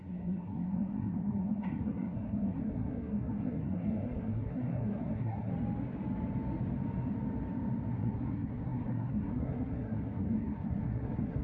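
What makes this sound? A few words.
tram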